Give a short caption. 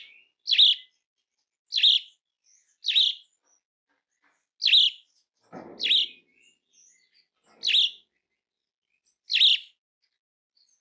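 Jalak suren (Javan pied starling) calling.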